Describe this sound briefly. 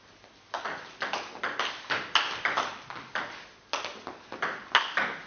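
Table tennis rally.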